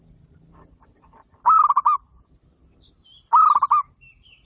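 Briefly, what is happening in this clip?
Zebra dove (perkutut) cooing.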